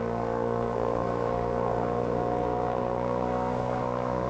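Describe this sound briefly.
Honda Grom MSX125's single-cylinder four-stroke engine through an aftermarket Anodizing Racing exhaust, pulling hard under acceleration.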